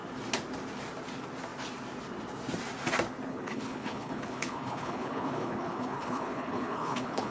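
Folded sheets of watercolour paper being handled, with soft rustles and a few light taps, over a steady low hiss.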